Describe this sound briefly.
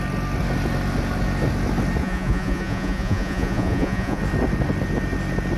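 Motorcycle engine of a tricycle (motorcycle with sidecar) running steadily while under way, heard from the sidecar.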